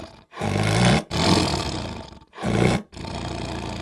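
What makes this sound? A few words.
big cat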